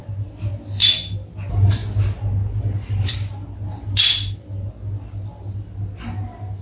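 A small metal spoon clinking and scraping against a miniature steel pot and glass bowl while scooping vermicelli pudding: a few sharp clinks, the loudest just under four seconds in, with soft scraping between.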